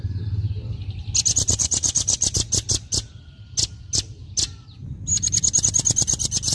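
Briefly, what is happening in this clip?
Velvet-fronted nuthatch (red-billed nuthatch) giving its rapid-fire 'tembakan' call.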